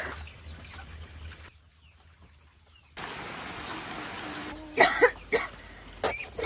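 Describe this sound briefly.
Rain falling, heard in separate stretches.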